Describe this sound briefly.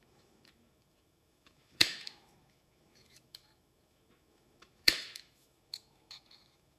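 Aviation tin snips cutting small pieces of thin sheet steel.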